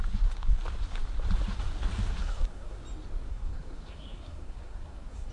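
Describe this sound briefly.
Outdoor ambience of songbirds chirping now and then in short high calls.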